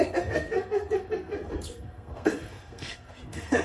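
A person laughing in quick, high-pitched, evenly repeated bursts for about the first two seconds, then quieter, with a few short sharp sounds near the end.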